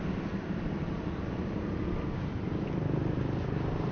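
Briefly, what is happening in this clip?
Steady road traffic: vehicle engines running and passing over a constant rumble.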